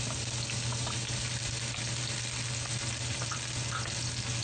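Diced white onion sizzling in hot cooking oil in a stainless steel wok while being stirred with a wooden spatula: a steady frying hiss with many small pops and crackles.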